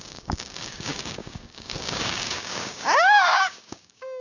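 Rustling and handling noise, then a loud short call about three seconds in that rises and falls in pitch, followed near the end by a steady flat beep lasting under a second.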